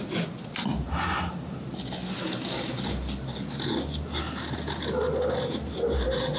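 Small chisel blade paring and scraping a beech wood block by hand: soft scratchy cuts with a few light ticks, the sharpest about half a second in and about three and a half seconds in.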